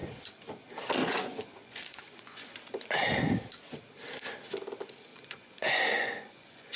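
Hand work on an alternator mounting bolt deep in a car's engine bay: a spanner on the bolt, with a few short scraping, rustling bursts a second or two apart and light metallic clinks between them.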